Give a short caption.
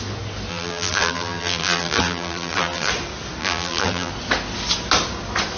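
Footsteps climbing bare cement stairs.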